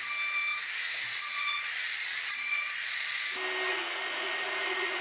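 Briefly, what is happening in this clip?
Compact trim router running at high speed and cutting into a plywood block: a high-pitched whine with a regular pulsing.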